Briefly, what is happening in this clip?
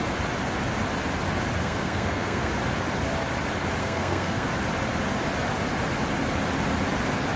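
Steady rushing and splashing of a ring of vertical fountain jets falling back into the basin.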